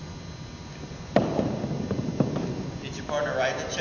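A softball strikes with a sharp, echoing smack about one and a half seconds in, followed by a softer knock about a second later, in the ringing acoustics of a gymnasium. Indistinct voices come in near the end.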